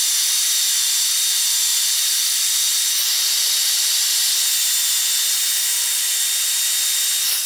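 Ryobi compact router with a quarter-inch straight bit running steadily while cutting a hinge-knuckle mortise in plywood, heard as a steady hiss-like whine. It stops near the end.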